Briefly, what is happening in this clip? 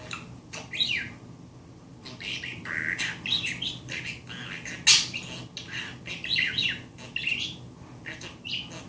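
Budgerigar chattering.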